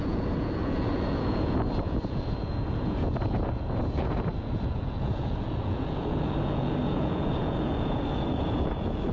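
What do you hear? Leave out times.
Heavy tow truck running on the road, a loud steady engine-and-road rumble.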